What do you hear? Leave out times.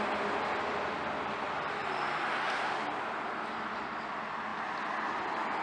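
Traffic passing close on a street.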